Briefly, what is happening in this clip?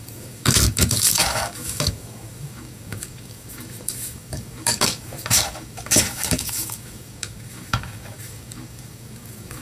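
Small craft materials being handled by hand on a table.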